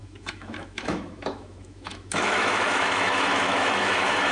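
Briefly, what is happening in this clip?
A series of sharp clicks and knocks as parts are fitted onto an electric stand mixer.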